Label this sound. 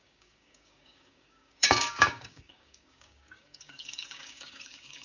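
frying pan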